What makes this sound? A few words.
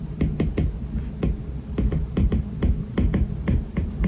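tapping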